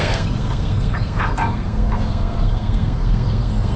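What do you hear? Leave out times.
Outdoor ambience: a steady low hum with faint, short bird chirps, and a few brief clicks and knocks from handling metal skewers.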